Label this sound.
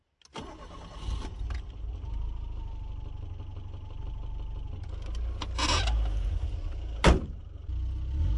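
car engine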